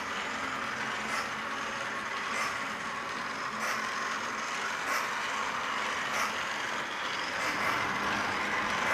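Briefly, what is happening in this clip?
Lionel LionChief O-gauge James locomotive running around its track.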